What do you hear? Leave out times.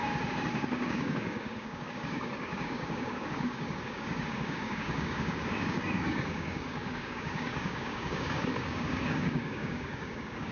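Express train passing at speed close by, coaches rushing past with wheels clattering over rail joints.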